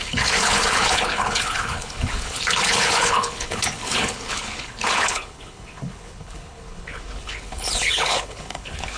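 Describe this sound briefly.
Wet goose feathers squeezed and pressed by hand on a wire-mesh sieve, water squelching and running off them in spells.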